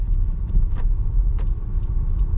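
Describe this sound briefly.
Steady road and engine rumble inside the cabin of a moving Nissan car.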